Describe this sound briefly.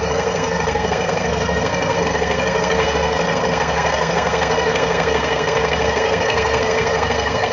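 Scroll saw running steadily, its coarse blade of about 15 teeth per inch under high tension and sawing through a thin brass plate.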